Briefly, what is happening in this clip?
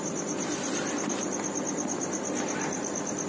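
A cricket chirping steadily in the background: one continuous high, rapidly pulsing trill over faint room hum.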